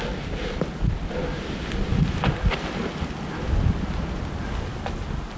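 Low wind rumble on the microphone, with a few faint scuffs and sharp clicks from a climber's body and shoes against the boulder while he mantles over its top edge.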